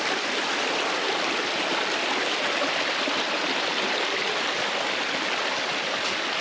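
A small woodland stream running steadily over rocks, heard up close.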